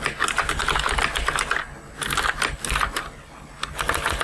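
Computer keyboard being typed on in quick runs of keystrokes, with two short pauses.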